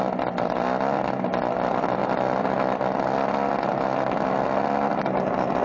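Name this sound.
motorcycle engine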